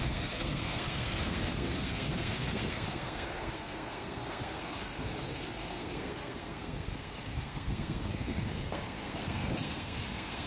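Berry BR-5V automatic rollover car wash running, its rotating cloth brushes scrubbing a car under water spray: a steady rushing hiss with an uneven low rumble underneath.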